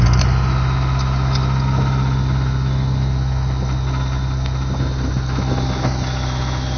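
Ford Ranger's 2.3-litre dual-plug four-cylinder engine idling steadily just after a cold start at 8 degrees, heard from inside the cab. The owner calls the engine pretty worn out, knocking, ticking and burning oil.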